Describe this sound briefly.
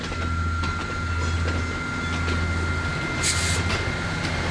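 Freight cars rolling slowly past, their wheels clicking and clacking over rail joints.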